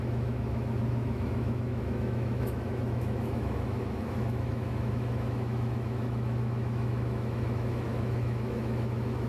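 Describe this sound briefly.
Loud, steady drone of ship's engine-room machinery with a strong low hum, heard inside the main engine's scavenge space.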